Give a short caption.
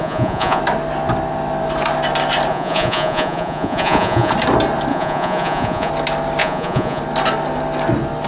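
Steady hum of projection-room machinery with a fixed whine, under repeated metallic clicks and clanks as a film projector's metal reel magazine and film reel are handled and the film is threaded.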